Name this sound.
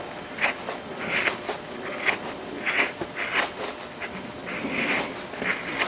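carving tool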